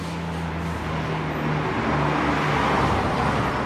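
A steady low mechanical hum with a held droning tone, growing louder in the second half.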